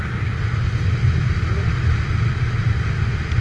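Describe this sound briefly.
Steady rush of airflow buffeting the microphone during descent under a paraglider wing, with a low rumble and a hiss that swell and ease slightly.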